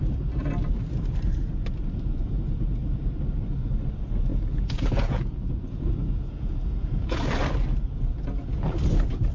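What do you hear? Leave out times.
Ford F-350's 6.7-litre Power Stroke V8 turbodiesel truck running with a steady low rumble.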